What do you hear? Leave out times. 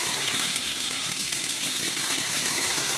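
Walk-behind gasoline lawn mower engine running steadily under load while cutting grass.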